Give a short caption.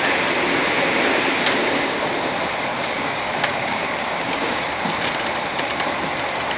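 Electric suburban train running at speed: a steady rushing noise of wheels on rails.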